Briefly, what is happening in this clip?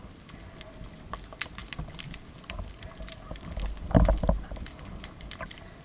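Underwater handling noise from a camera mounted on a speargun: scattered sharp clicks and muffled knocks.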